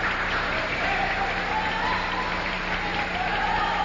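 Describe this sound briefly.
Spectators cheering and clapping at a basketball game.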